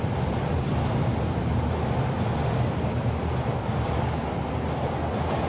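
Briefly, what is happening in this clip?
Toei 12-600 series linear-motor subway train pulling out of the station and accelerating.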